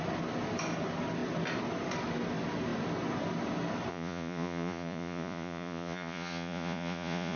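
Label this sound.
jointer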